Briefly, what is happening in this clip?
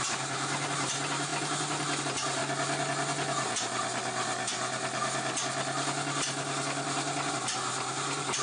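A 1913 1 hp IHC Famous hit-and-miss engine driving an 1880s Eagle ten-saw cotton gin by flat belt: steady machine running with frequent sharp clicks and a low hum that shifts up and down in pitch.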